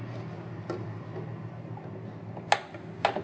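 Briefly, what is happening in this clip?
Electric domestic sewing machine stitching piping onto fabric with a piping foot.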